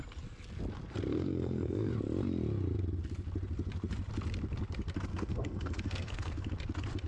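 Small single-cylinder four-stroke pit bike engine running under the rider on a rough downhill dirt trail. The throttle opens about half a second in, with a rise and fall in engine pitch. Scraping and rattling from the bike over the ruts can be heard alongside it.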